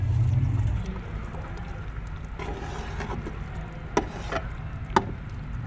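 Rice tipped from a plate into a metal pot of boiling water, then stirred with a metal spatula. The spatula clinks sharply against the pot about four times in the second half.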